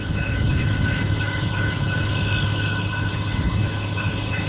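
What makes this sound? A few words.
crossing bell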